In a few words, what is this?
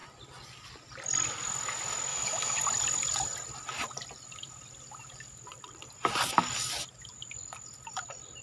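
dripping water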